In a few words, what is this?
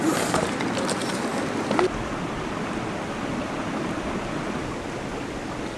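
stream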